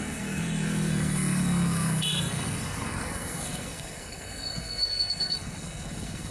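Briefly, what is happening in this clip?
Street traffic.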